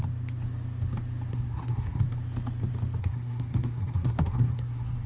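Typing on a computer keyboard: irregular keystroke clicks in short runs, busiest about two and four seconds in, over a steady low hum.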